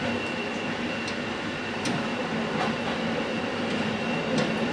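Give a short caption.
KiHa 11 diesel railcar under way, heard from inside.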